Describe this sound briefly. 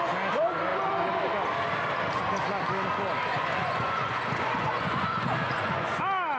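Live basketball game in a large gym: a basketball dribbling on the hardwood floor, sneakers squeaking, and voices of players and spectators calling out.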